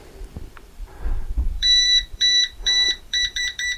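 GVDA GD156 gas detector alarm beeping as it detects paint-spray fumes. A low rumble comes first, then about two seconds in the high-pitched beeps start about half a second apart and quicken into rapid beeping.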